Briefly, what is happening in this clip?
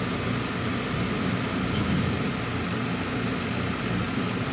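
Truck engine idling steadily, heard from inside the cab, a constant low drone with a faint steady whine above it.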